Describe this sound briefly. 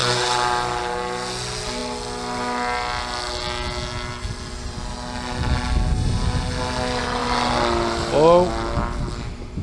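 SAB Goblin 380 electric RC helicopter flying overhead with a steady whine from its motor and rotor blades.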